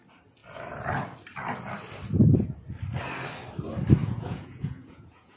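Pitbull-bully mix dog growling in a string of rough bursts while tugging on a rope toy in play, starting about half a second in.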